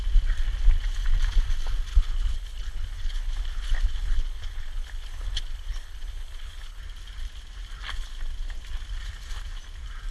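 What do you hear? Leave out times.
Wind buffeting a helmet-mounted action camera's microphone during a fast downhill mountain-bike descent, a steady low rumble, over the rolling noise of knobby tyres on gravel and dirt and scattered rattles and clicks from the bike.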